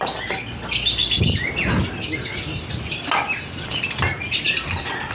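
Aviary birds chirping and calling over and over, with a few sharp knocks and one louder thump about a second in as feed dishes are handled.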